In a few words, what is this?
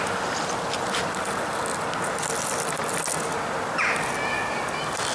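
outdoor ambience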